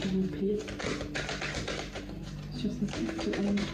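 A deck of oracle cards being shuffled by hand, a dense irregular crackle of card edges slipping against each other. Low, voice-like tones come and go underneath.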